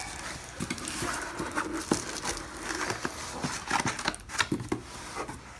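Packaging rustling and scraping as a ceiling-fan blade is slid out of its cardboard box and foam insert: irregular crinkles, scuffs and light knocks throughout.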